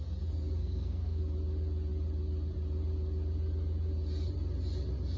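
Chevy 350 small-block V8 with Holley Sniper EFI starting up hot, catching in the first moment and settling into a steady idle. The idle speed hunts between roughly 850 and 990 rpm, the warm-engine idle surge the owner puts down to the idle air control hunting. A faint high chirp repeats about twice a second near the end.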